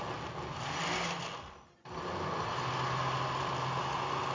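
Countertop blender pulsed on a mixture of guava paste, cream and orange soda. The motor runs, cuts out for a moment about two seconds in, then starts again and runs steadily.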